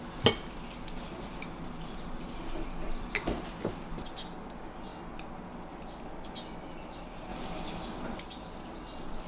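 Wooden chopsticks give a few light clicks against ceramic dishes as a steamed wild-vegetable dumpling is picked up and dipped in chili oil, over a low, steady room hum.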